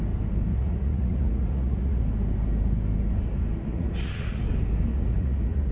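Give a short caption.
LiAZ-6213 articulated city bus heard from inside while under way: steady low engine and road rumble.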